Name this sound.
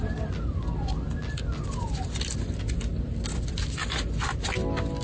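siren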